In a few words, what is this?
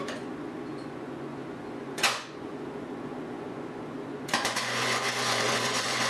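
welder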